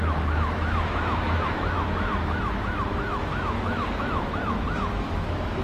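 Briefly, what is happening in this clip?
Emergency vehicle siren over a low traffic rumble.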